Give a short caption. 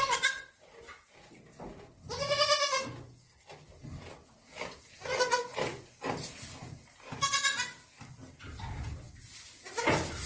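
Newborn goat kids bleating.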